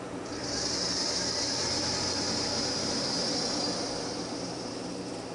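A steady high-pitched hiss that swells in about half a second in and fades toward the end, over a low steady hum.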